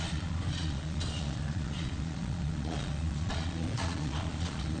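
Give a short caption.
Commercial kitchen background: a steady low machine hum.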